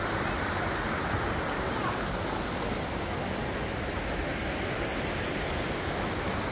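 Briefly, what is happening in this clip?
Shallow, fast stream rushing over rocks beneath a small footbridge: a steady rush of water.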